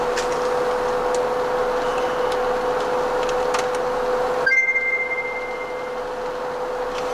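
Laptop cooling pad's two fans running steadily: an airy whir with a steady hum tone. About halfway through the hiss thins and a faint high whistle sounds briefly.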